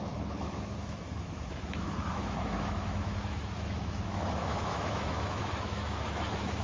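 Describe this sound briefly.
Steady low drone of a boat's engine.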